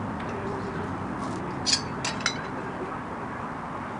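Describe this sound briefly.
A few light metallic clicks and taps as a metal square and a marker are set against square steel tubing.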